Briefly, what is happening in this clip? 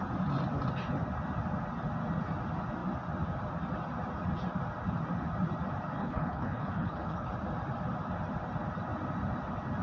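Passenger train coaches rolling slowly past at close range: a steady low rumble from the running gear, with a few faint clicks.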